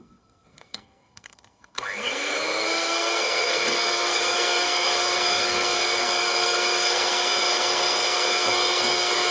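Electric hand mixer switched on about one and a half seconds in, its motor spinning up quickly to a steady whine as the beaters whisk egg yolks. Before it starts there are only a few faint handling ticks.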